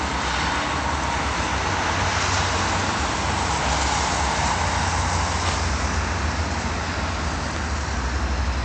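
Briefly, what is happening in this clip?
Steady road traffic noise from cars passing on a multi-lane city road: an even hiss of tyres over a low rumble.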